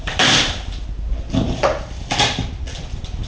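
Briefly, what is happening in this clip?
Cardboard shipping carton being opened by hand: irregular rustling and scraping of cardboard and packing tape, with scattered sharp knocks and rips as the top flaps are worked loose and folded back.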